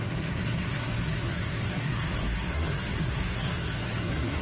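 Engine of a lifted off-road 4x4 running steadily at low revs as it sits on a concrete-pipe obstacle, a deep, even rumble.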